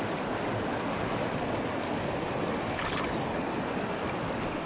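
Shallow rocky river running steadily, a constant wash of flowing water, with one brief splash about three seconds in.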